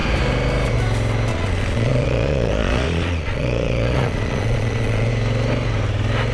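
Big twin-cylinder adventure motorcycle engine pulling along a gravel track, heard from the rider's seat. The revs rise and fall, with a quick dip and climb partway through as the rider shifts up from second to third.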